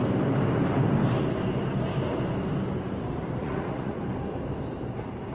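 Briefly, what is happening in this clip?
R142 New York City subway train running through the tunnel, heard from on board: a loud, steady rumble.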